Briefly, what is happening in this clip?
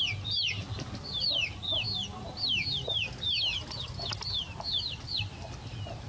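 Chicks peeping.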